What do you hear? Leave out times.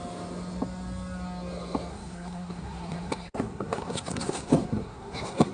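Plastic interior trim panels of an Audi A6 C7 being handled.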